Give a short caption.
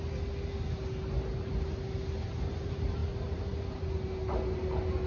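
Keihan 800 series electric train at the station.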